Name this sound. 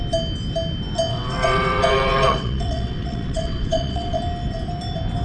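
cow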